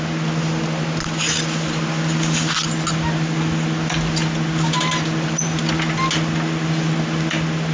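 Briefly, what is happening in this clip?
Hydraulic floor jack being pumped under the front lower control arm.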